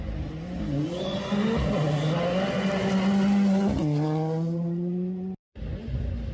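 Ford Fiesta rally car accelerating hard toward and past close by, its engine pitch climbing and then dropping sharply as it passes about three and a half seconds in. The sound cuts off abruptly near the end, and another rally car's engine is then heard approaching.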